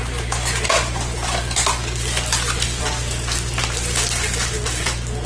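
Foil trading-card pack wrappers crinkling and cards being handled, with a sharp click about half a second in, over a steady low hum.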